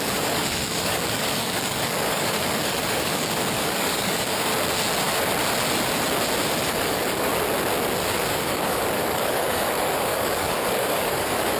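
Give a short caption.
Wind rushing over the camera microphone on a 2001 Suzuki GSX-R 600 sport bike cruising at highway speed, a loud steady roar. The bike's inline-four engine holds a steady, faint note underneath.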